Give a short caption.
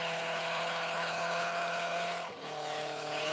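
Suzuki Jimny engine revving hard under load on a muddy climb.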